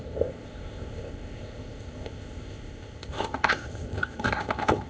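Small clicks, taps and rubbing from a picture being fiddled with and set on a desk stand, which will not stay upright. There is a short cluster right at the start and a busier run of taps from about three seconds in.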